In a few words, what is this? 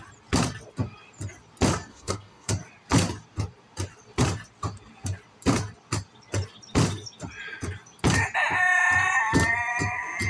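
punching ball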